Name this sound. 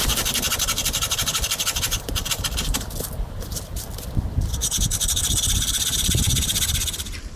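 hand saw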